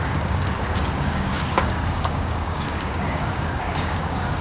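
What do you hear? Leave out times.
Burning charcoal in a fire pit crackling.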